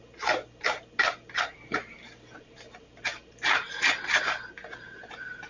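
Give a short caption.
A utensil scraping the inside of a clear plastic bowl of food, a run of short, irregular scraping strokes, some with a thin squeak.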